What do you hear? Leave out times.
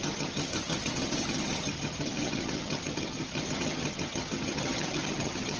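Saito FG-60R3 60 cc three-cylinder radial petrol engine with spark ignition, driving a 20x10 propeller. It idles steadily.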